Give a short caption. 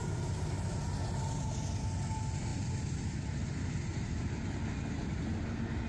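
Union Pacific diesel locomotive 8940 leading an intermodal freight train past at about 30 mph, a loud, steady, deep rumble of engine and wheels on the rails.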